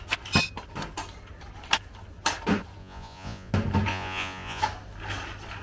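Metal bars and plastic corner feet of an adjustable washing-machine base stand clicking and clacking as the stand is fitted together on a tiled floor: a run of irregular sharp knocks and clatters.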